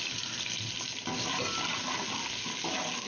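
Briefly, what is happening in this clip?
Chopped onions sizzling in hot oil in a metal pot, stirred with a metal ladle that gives a few light knocks against the pot.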